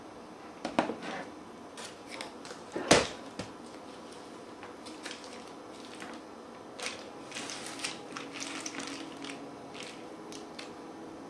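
Foil-faced bubble-wrap insulation crinkling and crackling as it is handled and laid on a wooden countertop. Two knocks come about a half and three seconds in, the second the loudest.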